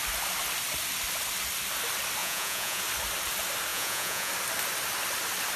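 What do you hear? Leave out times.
A thin flow of water running and splashing over rock at a waterfall that is low on water: a steady, even rushing sound.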